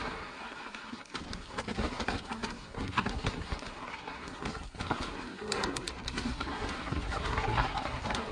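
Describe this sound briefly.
2020 Specialized Turbo Levo electric mountain bike riding down a rocky trail: wind buffeting the action camera's microphone, tyres rumbling over dirt and rock, and many sharp clicks and rattles from the bike over rough ground.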